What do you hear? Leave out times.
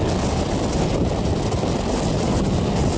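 Steady rush of wind and running noise of a moving passenger train, heard from an open carriage window, with wind buffeting the microphone.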